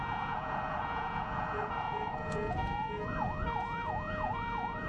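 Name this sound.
ambulance siren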